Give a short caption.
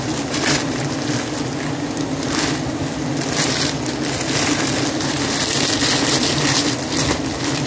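Irregular crunching and rustling over a steady low hum.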